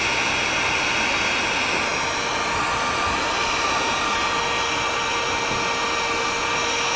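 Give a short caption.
Electric heat gun running steadily, a blowing hiss with a thin whine, warming a dented plastic bumper so it can be pushed back into shape.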